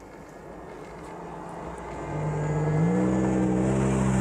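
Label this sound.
model airplane engine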